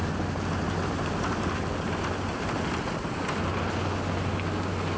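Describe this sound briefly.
Diesel locomotive engine running at a steady low drone while its plow drives through deep snow.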